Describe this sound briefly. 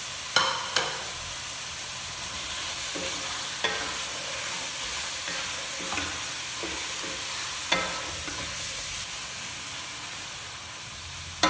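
Beef keema and boiled chickpeas sizzling in a pot while a wooden spatula stirs them: a steady frying hiss with scraping and about eight sharp knocks of the spatula against the pot, a few ringing briefly.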